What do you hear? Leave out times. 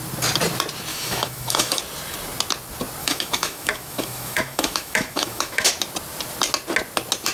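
Small ratchet clicking in short, irregular runs while tightening a water temperature sensor into the water jacket of a Rotax Max 125 kart engine.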